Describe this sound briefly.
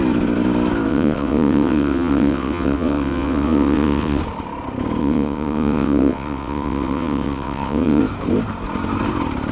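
Dirt bike engine under ridden load, revving up and down continually as the throttle is worked.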